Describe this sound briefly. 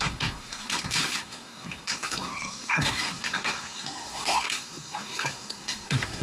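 Irregular clinks and knocks of people eating, utensils and dishes, scattered through, with a few short clucking calls in between.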